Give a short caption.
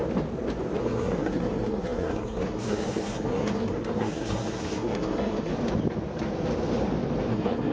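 Wooden Sóller tramcar running along its rails: a steady rumble of wheels on track with the car body rattling, and a few brief higher hissing moments.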